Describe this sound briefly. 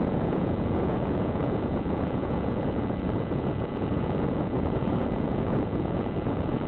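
A model aeroplane's motor and propeller running steadily in flight, mixed with wind rush, heard close up from a camera mounted on the airframe, with a thin high whine held throughout.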